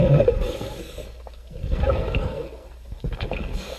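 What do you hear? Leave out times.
Scuba diver breathing through a regulator, heard underwater.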